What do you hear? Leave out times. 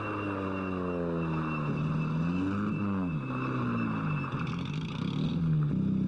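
Rally car engine heard from inside the cabin, driven hard. Its pitch climbs and falls back sharply at the gear changes, several times.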